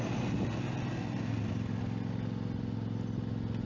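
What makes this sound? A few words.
ATV engine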